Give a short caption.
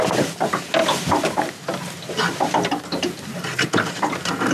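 Small clicks and rattles of a hard-bodied prawn lure and its hooks being handled and attached to fishing line.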